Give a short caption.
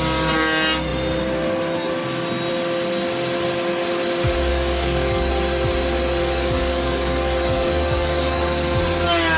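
Benchtop thickness planer running, with a steady motor whine.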